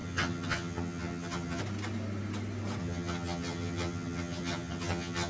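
Pork skin frying in a pan, the fat spitting and crackling with frequent irregular sharp pops over a steady low hum.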